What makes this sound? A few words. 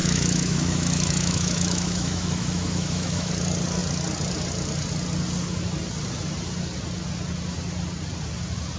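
motor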